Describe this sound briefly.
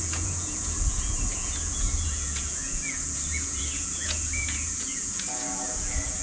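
Songbirds chirping and twittering in short, scattered calls over a steady high hiss and a low outdoor rumble.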